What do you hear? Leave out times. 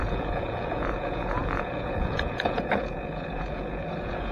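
Wind and road noise on a bicycle's handlebar-mounted camera while riding on a paved road: a steady rushing hiss and rumble.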